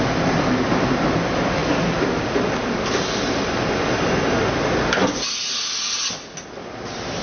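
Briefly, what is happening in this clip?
Steady machine-shop noise: running machinery gives a low hum under a broad hiss.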